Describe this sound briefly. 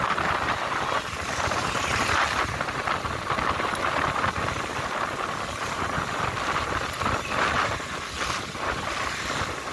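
Rushing wind on the microphone mixed with road and engine noise from a moving motorbike.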